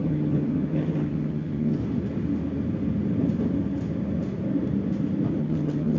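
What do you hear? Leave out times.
Argo Parahyangan passenger train running along the track, heard from inside the carriage: a steady rumble with a constant low hum.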